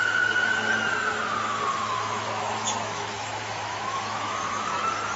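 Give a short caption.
An emergency vehicle's siren wailing.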